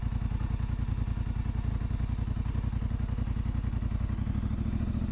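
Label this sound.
ATV engine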